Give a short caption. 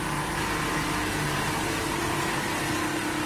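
Breathable PE film extrusion line running: steady factory machinery hum from motors and rollers, with several steady whining tones over a noisy rush.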